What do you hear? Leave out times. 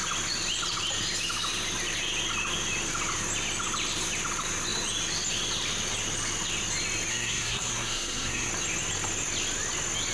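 Tropical forest ambience.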